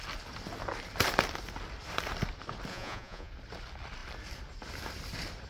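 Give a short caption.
Footsteps crunching and rustling through dry leaf litter and undergrowth at a walking pace. There are a few sharper snaps or knocks along the way.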